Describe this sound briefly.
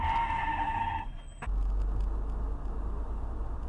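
Car driving, as heard through a dashcam: a steady low engine and road rumble.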